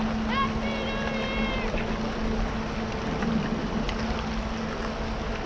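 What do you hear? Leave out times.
Great Lakes bulk freighter Mesabi Miner's diesel engines running as she moves through broken ice: a steady, even drone.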